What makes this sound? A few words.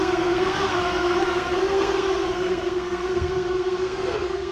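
quadcopter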